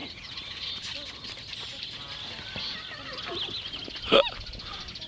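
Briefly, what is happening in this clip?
Birds chirping throughout.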